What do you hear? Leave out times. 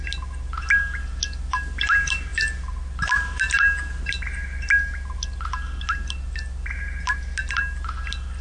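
Water dripping irregularly: faint sharp drops, each with a short ringing ping, now sparse, now in quick clusters, over a steady low hum.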